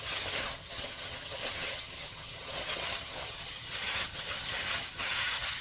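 Tissue paper rustling and crinkling as it is unwrapped from skeins of yarn, faint and irregular, swelling and fading several times. A low steady hum lies underneath.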